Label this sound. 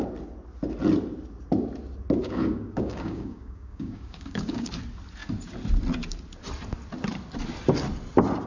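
glue spreading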